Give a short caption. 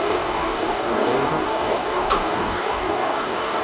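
ILIFE V7s Plus robot vacuum cleaner running with a steady hiss from its fan and brushes.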